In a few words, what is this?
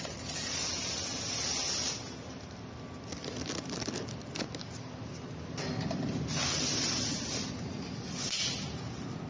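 plastic wrapping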